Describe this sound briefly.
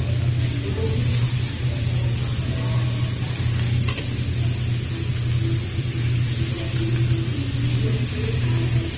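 Marinated meat, shrimp and vegetables sizzling on a round tabletop Korean BBQ grill plate: a steady hiss over a steady low hum, with a couple of faint clicks of metal tongs.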